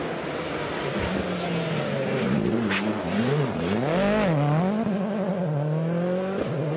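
Ford Focus WRC rally car's engine working through a hairpin: the note dips and rises quickly several times as the throttle is lifted and blipped in the corner, with a sharp crack about two and a half seconds in. The pitch then climbs steadily as the car accelerates away.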